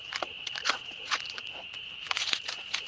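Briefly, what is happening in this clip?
Fixed-blade knife scraping and chipping the rough outer bark off a birch trunk: a run of short rasping scrapes at an uneven pace, the blade working down to the bare wood.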